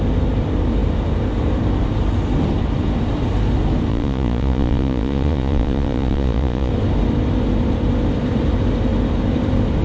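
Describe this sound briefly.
Steady road noise inside a moving car: tyre and engine drone heavy in the low end, with a steady hum running through it.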